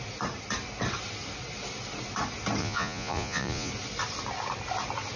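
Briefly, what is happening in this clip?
Fried rice being stir-fried in a wok: a metal spatula scraping and knocking against the pan in quick, repeated strokes over a steady sizzle.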